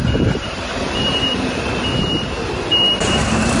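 A reversing alarm beeping four times, each beep short and high-pitched, a little under a second apart, over a steady low rumble of street traffic.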